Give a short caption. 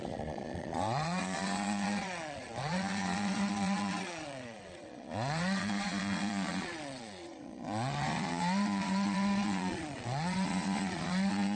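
Two-stroke chainsaw cutting into a felled coconut palm trunk.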